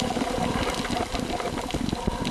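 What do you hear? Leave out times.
Muffled underwater sound picked up by a camera below the surface: water movement and bubbling with scattered clicks over a faint steady hum.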